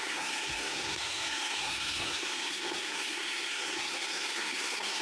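Mutton pieces sizzling as they fry in hot ghee and oil with whole spices in a large pot, a steady hiss, with a couple of sharp knocks from the stirring spoon against the pot.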